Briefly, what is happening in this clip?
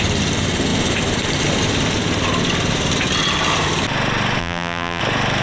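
Engine running steadily.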